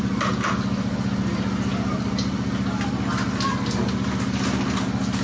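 A steady low mechanical hum, with a few light clicks and clinks of dishes and utensils being handled about half a second in and again about three seconds in.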